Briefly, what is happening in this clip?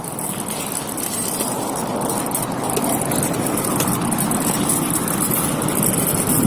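Steady rushing noise of a bicycle being ridden: tyres rolling over paving and road, with wind on the microphone.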